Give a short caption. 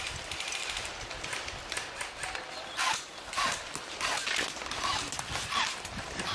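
Airsoft guns firing.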